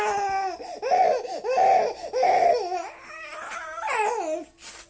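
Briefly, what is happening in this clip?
An infant crying hard: long, loud wails alternate with short, choppy sobs, each stretch broken by a brief gasp for breath.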